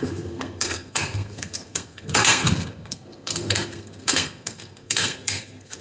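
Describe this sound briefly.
Irregular clicks, taps and rattles of a plastic bulb holder being handled, with a small screwdriver turning its terminal screw to fasten a wire.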